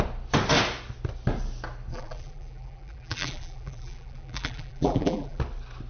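Hands opening a trading-card box and handling the small card box inside: a series of light knocks, taps and scrapes, over a steady low hum.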